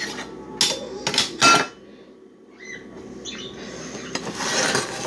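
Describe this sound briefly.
Metal kitchen knives and utensils clinking and clattering as a hand rummages through a cutlery drawer.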